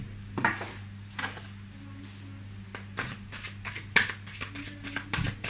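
Tarot cards being handled and laid on a table: a few light taps, then a quicker run of soft flicks and taps of cards from about two and a half seconds in. Quiet throughout.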